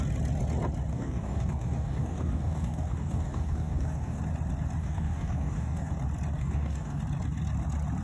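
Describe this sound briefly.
A Grumman TBM Avenger's Wright R-2600 fourteen-cylinder twin-row radial engine running steadily at low taxi power, a deep even drone as the torpedo bomber taxis past.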